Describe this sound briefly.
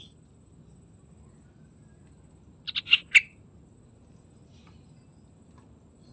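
Yellow-vented bulbul singing.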